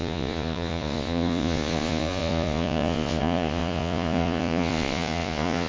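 Stockholm metro train running out of sight in the station or tunnel: a steady rumble with a faint whine that drifts in pitch.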